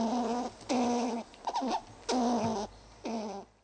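Five short, wavering animal-like calls, each about half a second long and roughly a second apart. The shorter middle one slides in pitch.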